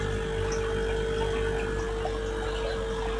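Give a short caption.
Aquarium pump humming steadily: a constant low drone with one steady tone above it.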